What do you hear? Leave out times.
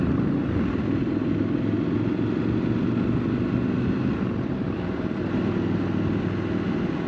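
Triumph Scrambler 1200 XC's parallel-twin engine running while riding, heard from the rider's seat.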